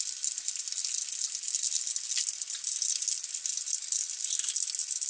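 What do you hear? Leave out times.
Battered fish fillets deep-frying in hot oil: a steady, fine crackling sizzle, freshly after the cool fish has gone into the fat.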